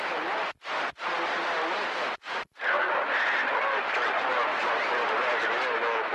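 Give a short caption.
CB radio receiver tuned to channel 28 (27.285 MHz) passing skip signals from distant stations: unintelligible voices mixed with heavy static.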